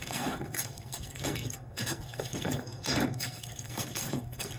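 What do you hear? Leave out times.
A slotted spoon stirring and tossing spaghetti in a cream sauce in a stainless steel skillet: irregular scrapes and clinks against the pan with wet squishing of the noodles. A low steady hum runs underneath.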